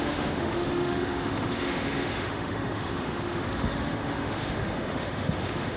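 Truck's diesel engine idling steadily, with two short knocks near the end.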